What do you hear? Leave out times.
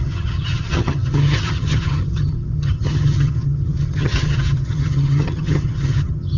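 Soft, irregular rustling and scraping of a crochet hook and cotton yarn being worked through tight stitches and handled, over a low steady hum.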